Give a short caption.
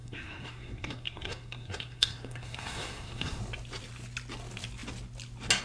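Close-miked mukbang chewing of a mouthful of onion-wrapped burger: wet smacking and crunching with irregular mouth clicks, a couple of them sharper, over a faint steady low hum.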